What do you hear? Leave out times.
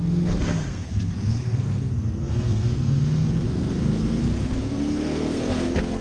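Demolition derby car engine revving up and falling back over and over as the car accelerates and backs around, with a few sharp bangs of impacts.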